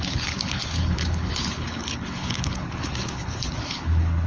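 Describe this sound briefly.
Crunchy snack chips bitten and chewed close to the microphone.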